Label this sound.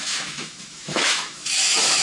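room tone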